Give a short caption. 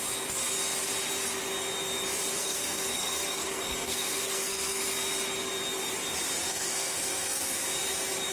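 Vacuum cleaner running with a steady hiss and whine.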